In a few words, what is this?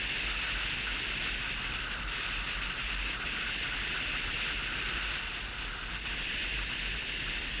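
scooter ride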